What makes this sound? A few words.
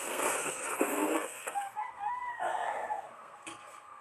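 rooster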